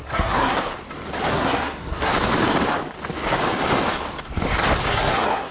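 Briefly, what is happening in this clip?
Skis hissing and scraping through snow in a run of turns.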